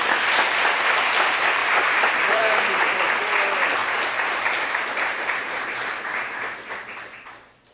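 Audience applauding steadily, the clapping dying away over the last couple of seconds.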